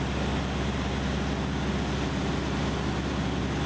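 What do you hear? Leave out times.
Cessna 152's four-cylinder Lycoming engine and propeller running steadily, heard from inside the cockpit as a constant drone mixed with airflow noise, during the approach to land.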